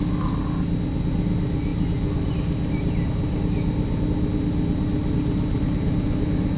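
An animal's high, rapid trill, repeated in three bouts, the longer two about two seconds each, over a low steady hum.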